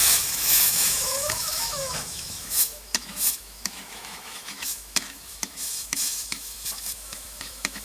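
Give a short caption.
Scattered light clicks and taps of metal on metal and wood while a copper spoon blank is soldered.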